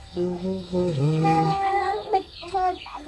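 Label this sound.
animal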